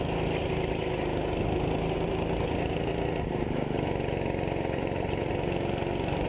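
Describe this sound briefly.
Go-kart engine heard up close from the driver's seat, running hard around a track; its pitch climbs and falls again and again as the driver accelerates out of corners and lifts into the next.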